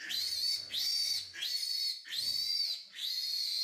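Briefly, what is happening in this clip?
Newborn piglet squealing loudly and repeatedly while held for its iron injection.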